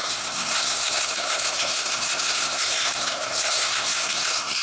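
Seasoning shaken from a spice shaker into a pot of chili: a faint, quick rattling of granules in the jar.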